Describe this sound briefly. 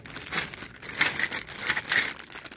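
Clear plastic parts bags crinkling and rustling as they are handled.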